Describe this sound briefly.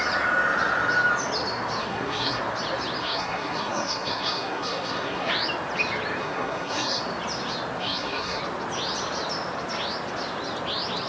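Birds chirping at sunrise: many short, high, falling chirps repeat throughout over steady background noise.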